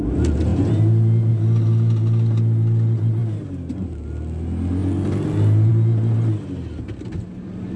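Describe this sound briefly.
Turbocharged Pontiac Fiero accelerating hard.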